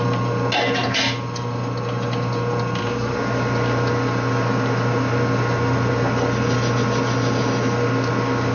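Metal lathe running with a steady hum while a collar is turned down. Two sharp metallic clacks come about half a second in, and a deeper low rumble joins from about two and a half seconds in.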